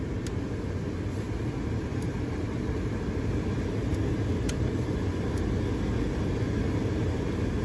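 Steady low rumble of a car running at idle, heard from inside the cabin, with a few faint clicks as the headlight switch is turned.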